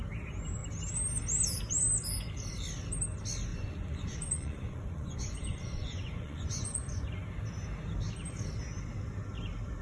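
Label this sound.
birds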